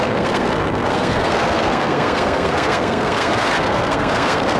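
Loud, steady wind buffeting the microphone aboard a moving ferry, a constant rushing noise with no break.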